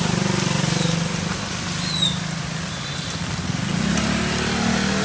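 Small motorcycle-type engine of a motorized tricycle running steadily, heard from inside the plastic-covered sidecar, with a steady hiss of road noise over the low engine hum.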